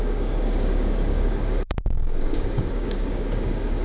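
Steady low rumble and hiss inside a running car, with a very brief dropout about two seconds in.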